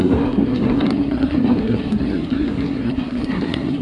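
Mountain bike tyres rolling over a gravel track: a steady rumble with scattered small ticks and rattles, with wind on the microphone.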